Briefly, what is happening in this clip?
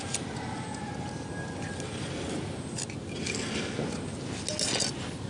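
Machete blade shaving and cutting a thin bamboo stick held in the fingers: scattered light scrapes and clicks.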